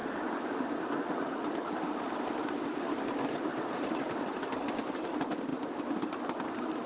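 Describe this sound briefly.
Ride-on miniature railway train running along the track: a steady rumble of small steel wheels on the rails, with fine clicks throughout.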